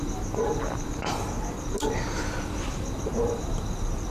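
Crickets chirping steadily in the background, a fast even pulsing high trill. Two short sharp clicks cut in, about a second in and again just under a second later.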